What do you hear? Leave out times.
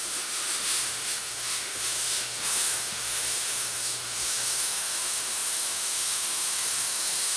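Dry vapor steam cleaner blowing steam out through its floor tool.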